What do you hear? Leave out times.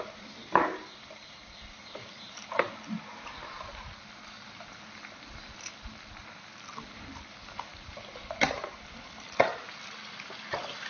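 Food sizzling steadily as it fries in a pan, with a utensil knocking and scraping against the pan at irregular intervals as it is stirred.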